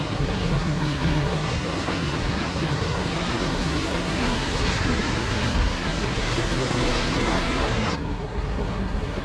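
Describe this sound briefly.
Rainy city street ambience: a steady hiss of rain and tyres on wet roads, with traffic and wind on the microphone.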